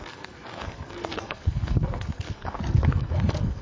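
Footsteps crunching on a gravel driveway, a steady run of small clicks, with two stretches of low rumble on the microphone around the middle.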